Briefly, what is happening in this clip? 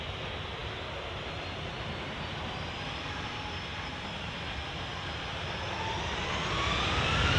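Boeing 737's twin jet engines running at low taxi power with a steady rumble and hiss.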